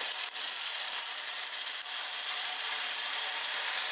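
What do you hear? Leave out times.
Battery-powered toy circus train running on plastic track: a steady high whirring of its small motor and gearing, growing louder and softer as it goes round the loop.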